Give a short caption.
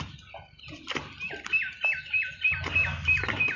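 Birds calling in the background.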